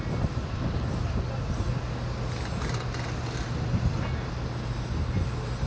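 A heavy engine running steadily with a constant low hum, under faint chatter of voices.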